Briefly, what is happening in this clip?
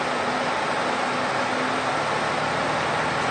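Single-decker city bus running on the road, heard from inside near the front: a steady engine drone over road noise.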